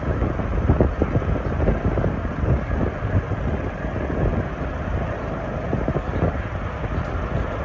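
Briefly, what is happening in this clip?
Antonov An-225 Mriya's six D-18T turbofans at take-off power in the distance.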